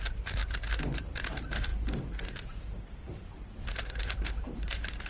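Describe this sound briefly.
3x3 speedcube being turned quickly by hand: bursts of rapid plastic clicking as the layers turn.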